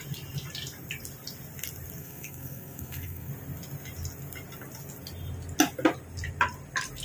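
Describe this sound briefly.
Fish frying in a pan of hot oil: a faint sizzle with scattered crackles and pops.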